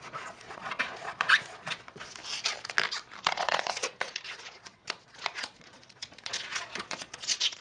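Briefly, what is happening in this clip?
Thin rubbery Plasti Dip coating being peeled and torn by hand off a dirt bike's plastic rear fender: a long string of irregular ripping and crinkling strokes.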